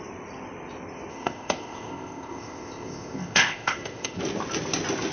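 Stainless steel cookware knocking and clinking: a sharp metal knock about three and a half seconds in, then a run of lighter clinks and clatters, after a stretch of low steady background with a couple of faint clicks.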